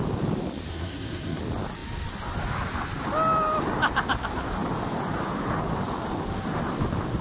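Wind buffeting the microphone during a fast zipline ride, over the rushing of river rapids below. About three to four seconds in the rider gives a short cry followed by a quick laugh.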